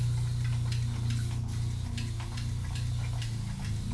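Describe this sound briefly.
A plastic squeeze applicator bottle squirting and spluttering a wet amla powder hair mask onto the scalp, with many small clicks and crackles from the bottle and the gloved hands.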